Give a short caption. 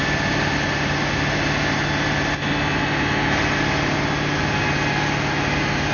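Diesel engine of a Liebherr LTM 1070-4.2 mobile crane running.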